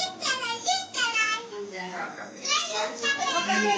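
Many children talking and calling out over one another, excited, high-pitched chatter in a small room.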